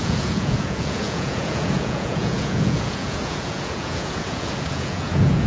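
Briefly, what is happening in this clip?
Steady rain with low rolling thunder.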